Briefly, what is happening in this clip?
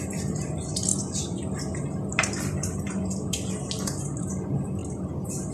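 Water splashing and dripping in a plastic basin as a whole fish is rubbed with lemon and washed by hand, with many small splashes and drips.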